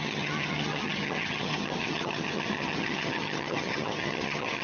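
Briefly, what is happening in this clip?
Train running on track, a loud steady rumble full of rapid clickety-clack from wheels over rail joints.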